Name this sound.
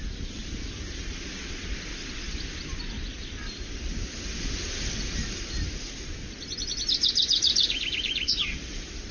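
songbird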